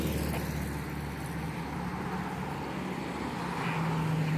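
Cars passing close by on the road, a rush of tyre and engine noise, with the steady drone of a fire truck's diesel engine growing stronger in the second half as it pulls out of the bay.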